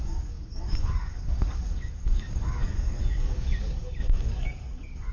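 Scattered short bird chirps over outdoor background noise, with a few sharp knocks, the loudest about four seconds in.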